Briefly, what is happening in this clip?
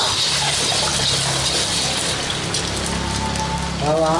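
Shallots and egg sizzling as they fry in oil in a steel wok.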